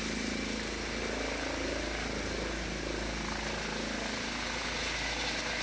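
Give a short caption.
A rescue helicopter's turbine engines and rotor at lift-off power as it rises off the ground and climbs away overhead.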